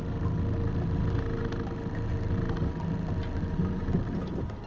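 Honda outboard motor idling with a steady low hum.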